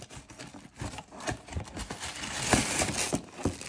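Light taps and scrapes of a small cardboard box being opened by hand, then tissue paper rustling and crinkling about two and a half seconds in as the wrapping is pulled back.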